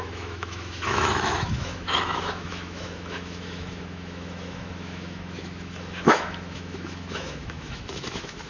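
Corgi puppy growling and barking in play over a held-up tennis ball, with one sharp bark about six seconds in, over a steady low hum that fades out near the end.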